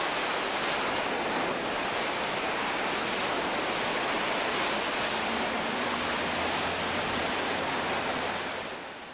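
Loud, steady static hiss from a videotape, spread evenly from low to very high pitch, fading out near the end.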